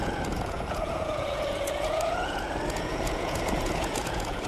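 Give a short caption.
RC car's motor heard from on board.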